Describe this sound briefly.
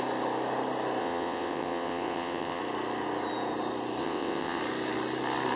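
Dynam Me-109 electric RC warbird flying at a distance: its brushless motor and propeller give a steady drone.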